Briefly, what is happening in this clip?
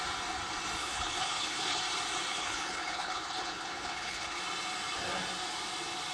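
Steam locomotive, the Southern Railway U class 2-6-0 No. 31806, standing at a platform with steam hissing steadily from it before departure.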